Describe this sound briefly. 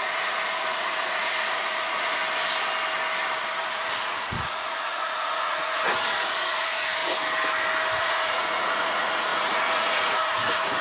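Small 24 V centrifugal turbine blower (70 mm, about 35,000 RPM) running at speed: a loud rush of air with a steady whine. A few light knocks here and there.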